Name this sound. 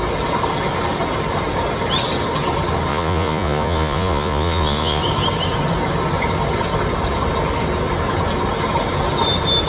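bird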